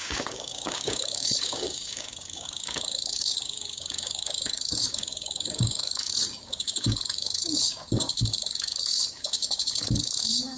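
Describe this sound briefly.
An insect calling in high-pitched phrases.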